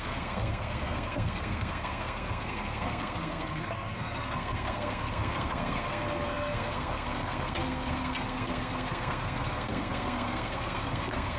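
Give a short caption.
Acco side-loading recycling truck running close by as its hydraulic arm lifts and tips wheelie bins, with short air hisses and knocks of the bins.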